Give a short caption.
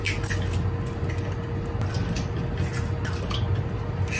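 Eggs cracked one after another over a stainless steel bowl.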